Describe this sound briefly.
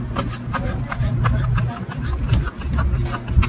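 Kitchen knife chopping celery on a wooden cutting board.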